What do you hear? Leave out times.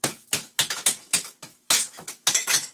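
Hammer blows against a tiled shower wall, with ceramic tile cracking and clattering down in pieces.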